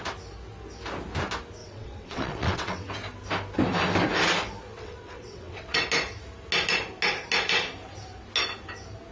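Hammer striking metal at a workbench: light knocks, a longer rattling scrape around the middle, then a quick run of about eight sharp blows in the second half.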